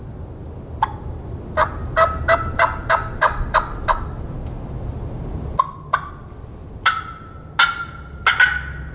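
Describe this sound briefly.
Diaphragm turkey mouth call (Venom bat-wing cut, latex reeds) run as a hen turkey: five runs of rapid yelps.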